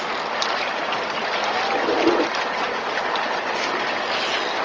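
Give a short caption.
Steady wash of seawater lapping against a boat's hull.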